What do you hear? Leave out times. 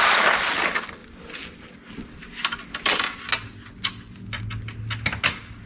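Scattered metallic clicks, clinks and knocks of aluminium plates, steel gear rack sections and screws being handled and fitted on a steel workbench.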